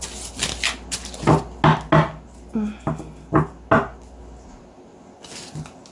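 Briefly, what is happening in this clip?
A tarot deck being shuffled and cut by hand.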